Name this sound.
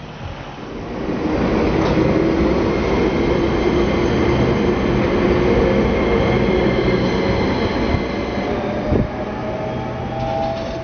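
electric train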